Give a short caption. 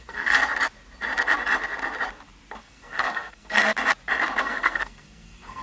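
Hand file strokes on the curved edge of a padauk guitar headstock with an ebony veneer.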